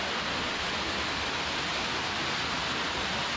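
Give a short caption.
Waterfall cascading down several rock ledges into a pool: a steady rush of falling water with an even hiss that holds at the same level throughout.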